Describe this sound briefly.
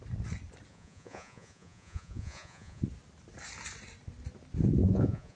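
Footsteps on a dirt trail and grass brushing past the walker, with short hissy rustles.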